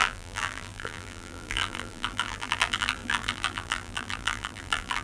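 Typing on a computer keyboard: a few scattered keystrokes, then a quick, steady run of key clicks, ending in one louder click.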